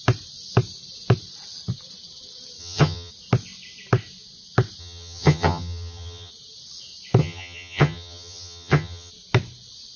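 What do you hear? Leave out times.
A hand-held stone knocking a wooden stake into the earth.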